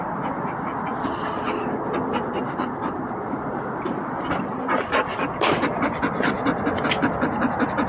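Bull terrier–Amstaff dog panting steadily, with a few sharp clicks from about four and a half seconds in, the loudest about a second later.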